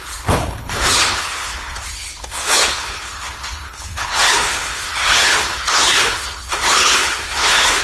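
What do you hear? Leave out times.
Electric RC car powered by supercapacitors.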